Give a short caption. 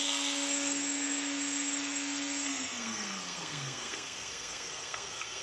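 Triton router in a router table starts and runs at full speed with a steady high whine, and its bearing-guided flush-trim bit cuts a rounded corner in wood by following an aluminium radius template. The cutting noise swells in several short passes.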